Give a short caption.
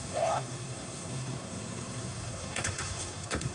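Fuel spraying and dribbling from a leak in the engine bay of a Nissan S15 Silvia, over a faint steady hum.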